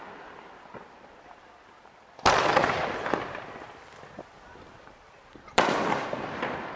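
Aerial fireworks shells bursting: three sharp bangs, one about a third of the way in and two close together near the end, each trailing off in a fading rumble.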